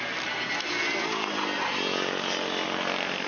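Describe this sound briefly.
Racing kart engines buzzing as several karts lap the circuit, the pitch rising and falling as they brake and accelerate through the corners.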